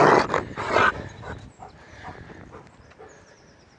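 Rottweiler growling in rough play right at the microphone, loud for about the first second, then fading away as the dog runs off.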